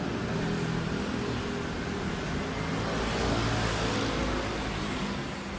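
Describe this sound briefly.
City street traffic: cars and motorcycles passing on a road.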